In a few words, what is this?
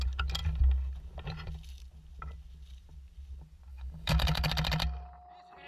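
paintball marker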